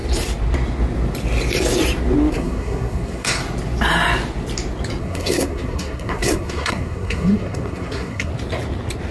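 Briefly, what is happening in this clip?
Someone eating hot soup with a metal spoon: short breathy blows to cool spoonfuls and slurping sips, with a few sharp clicks of the spoon against the bowl.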